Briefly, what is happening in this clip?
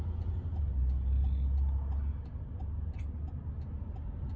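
Car cabin noise on the move: low engine and road rumble that swells and eases several times, with scattered small clicks and knocks.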